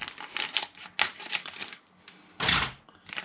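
Thin plastic packet of konjac noodles crinkling as it is cut with scissors and then pulled open by hand: a run of small crackles and snips, with one louder crackle a little before three seconds in.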